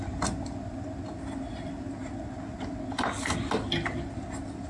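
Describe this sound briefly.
Scattered small clicks and scrapes of a furnace air pressure switch being fitted against its bracket and its long mounting screw being turned in by hand, over a faint steady hum.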